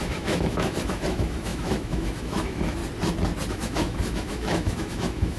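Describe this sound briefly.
Hands flattening and rolling a piece of whole wheat bread dough on a silicone baking mat: faint soft pats and rubbing.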